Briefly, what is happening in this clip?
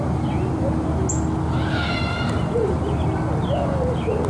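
Outdoor garden ambience: birds chirping and calling now and then over a steady background hiss, with a faint low steady hum underneath.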